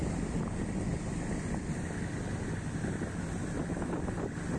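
Wind buffeting the microphone on a moving river cruise boat, over a steady low rumble from the boat's engine and the water it moves through.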